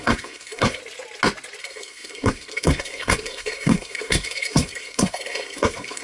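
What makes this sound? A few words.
hammer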